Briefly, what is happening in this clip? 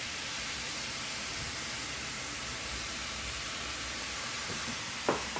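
Ground beef frying in a hot pan, a steady sizzle.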